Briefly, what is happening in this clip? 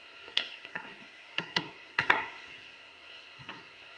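Chopped turnip greens (cima di rapa) being scraped off a wooden cutting board with a knife and dropped into a hot pan, which sizzles steadily.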